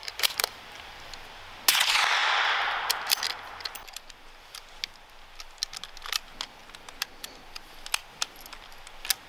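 A single shot from a suppressed bolt-action rifle about one and a half seconds in: a sharp report with a long echo dying away over a second or so. It comes after a couple of clicks of the bolt being worked, and scattered metallic clicks of gun handling follow.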